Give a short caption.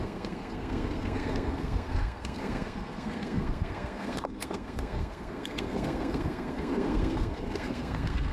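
Mountain bike being ridden along a dirt trail: wind buffets the microphone over a steady rumble of tyres on the ground, with scattered sharp clicks and rattles from the bike.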